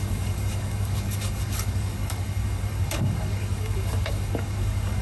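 Cheese being grated by hand with a flat metal grater onto an egg mixture on a griddle: faint scraping strokes, then a few sharp metallic clicks about a second apart. A steady low hum runs underneath.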